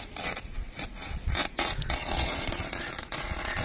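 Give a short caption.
Banana leaves being pulled off and handled.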